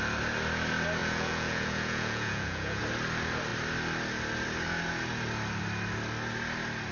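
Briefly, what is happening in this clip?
Side-by-side UTV engine pulling the machine through a deep mud hole, its pitch rising and falling as the throttle is worked.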